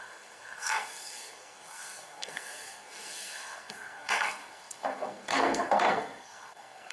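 Scattered rustling and soft knocks of hands handling thread and tools on a worktable, with two small sharp clicks near the end.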